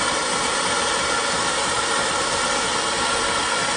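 Small flame-heated model heat engine running with its flywheel spinning, the propane torch heating it giving a steady hiss.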